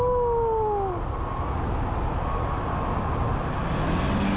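Motorcycle on the road: steady rush of wind and engine noise. Right at the start, a short pitched tone rises briefly and then slides down in pitch over about a second.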